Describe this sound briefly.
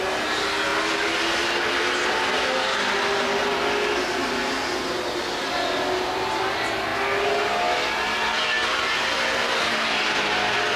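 Late model stock car engines racing on an asphalt oval, their pitch rising and falling with the laps.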